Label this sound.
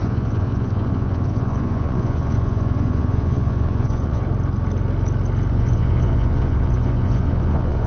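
ATV engine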